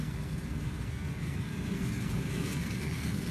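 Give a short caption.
Russian Railways passenger coaches rolling slowly past at low speed, giving a steady low rumble from wheels and running gear with a few faint ticks.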